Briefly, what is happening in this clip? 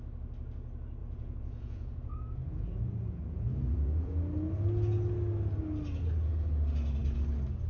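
Cummins ISL diesel of a 2005 New Flyer D40LF city bus, heard from inside the passenger cabin: idling steadily.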